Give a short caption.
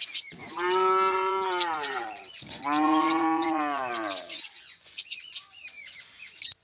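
Cattle mooing.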